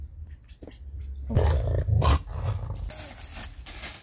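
A dog growls loudly for about a second, starting about one and a half seconds in. Near the end, thin plastic food-prep gloves crinkle as they are pulled on.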